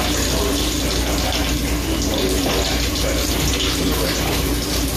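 Steady low rushing hiss from a gas stovetop where buffalo sauce is heating in a frying pan, over a faint steady hum, with faint voices in the background.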